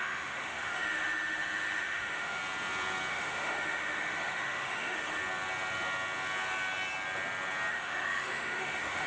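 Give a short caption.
Steady running of an automated timber crosscut-saw and conveyor line: a constant machine drone with several high, held whining tones and no distinct cutting strokes.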